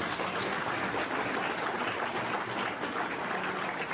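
Audience applauding in a hall: many hands clapping at once.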